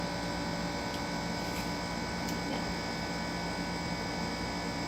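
Steady background electrical hum made of several held tones, with a few faint ticks in the middle.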